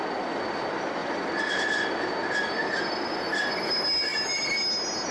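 Train wheels squealing against the rails: several shrill tones come and go, from a little under one and a half seconds in until near the end, over a steady rumble of rail noise.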